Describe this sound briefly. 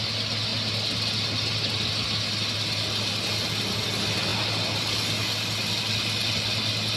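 Laverda 3790 combine harvester running at working speed while cutting and threshing wheat: a steady low engine drone under the hum of the threshing machinery.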